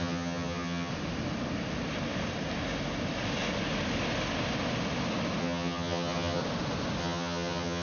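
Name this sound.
ocean surf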